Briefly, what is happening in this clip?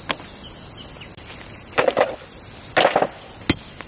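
Steady high-pitched insect chorus with about a dozen sharp, unevenly spaced knocks over it.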